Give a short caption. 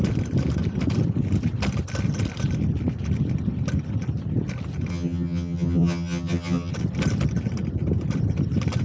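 Wind buffeting the microphone and road rumble from a moving bicycle, with frequent light rattles and clicks throughout.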